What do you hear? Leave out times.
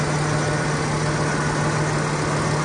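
Heavy diesel engines of earthmoving machinery running steadily at low revs, with small shifts in pitch now and then.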